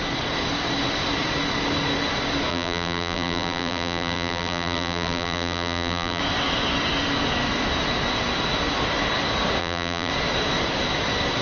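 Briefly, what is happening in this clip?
Steady background noise of an indoor shopping-mall concourse: an even low rumble and hiss with a faint constant high whine.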